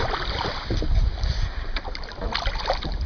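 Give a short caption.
Water lapping and splashing around a two-seat inflatable boat drifting on a river.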